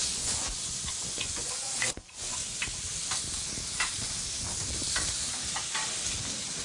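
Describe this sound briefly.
Turkey sausage and diced onion sizzling in a hot frying pan, with scattered clicks and scrapes of a wooden spoon against the pan as the onion is stirred in.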